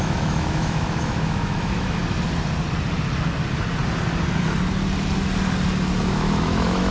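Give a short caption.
Street traffic at a busy city intersection: cars and scooters pulling away and passing, their engines rising in pitch as they accelerate.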